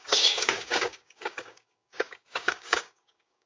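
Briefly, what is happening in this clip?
A stroller being wheeled out through a doorway and down a step, its frame and wheels rattling and scraping in several irregular bursts.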